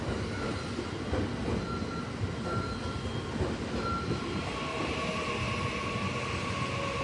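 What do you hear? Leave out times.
JR Central 315 series electric train rolling slowly alongside the platform and braking to a stop: wheel-on-rail rumble with the whine of its traction motors and inverter, steady tones plus a faint falling one.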